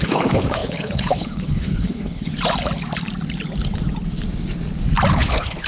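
Water sloshing and splashing gently around a person floating on a motorcycle inner tube, with small irregular knocks.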